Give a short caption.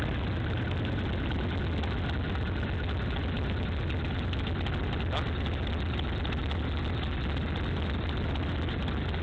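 Motorcycle engine idling and running at low speed, a loud, steady low hum close to the microphone.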